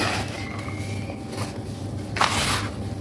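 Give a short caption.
Gloved hands crumbling lumps of dry red sand and letting it pour back onto loose sand: irregular soft crumbling swishes and trickles, over a steady low hum.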